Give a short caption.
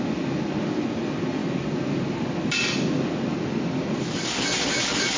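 Hammer blows on a handled top tool set over red-hot high-carbon steel on a steel block.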